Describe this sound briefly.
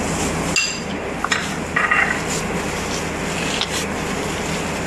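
A gloved hand mixing a soft kebab mixture in a plastic bowl.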